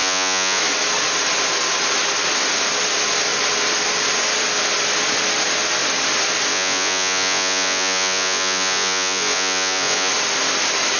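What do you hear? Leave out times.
Industrial machinery running steadily: a continuous, even mechanical noise with a high-pitched whine over it.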